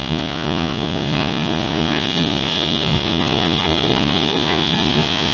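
Hunslet Austerity 0-6-0 saddle-tank steam locomotive and its carriages drawing in along the platform, growing steadily louder as they near, with the wheels clicking over the rail joints.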